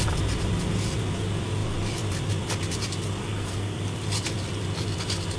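Small paring knife cutting into an apple wedge: scattered small crisp clicks and scrapes of the blade through the fruit, over a steady low hum.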